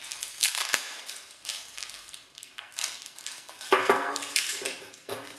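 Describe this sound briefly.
Tape and plastic wrapping being peeled and torn off a small, tightly wrapped package by hand. The wrapping crinkles and rustles throughout.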